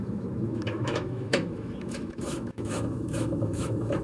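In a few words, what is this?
socket wrench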